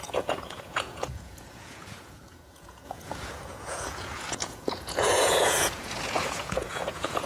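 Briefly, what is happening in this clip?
Close-up eating of dumplings: crunchy biting and chewing.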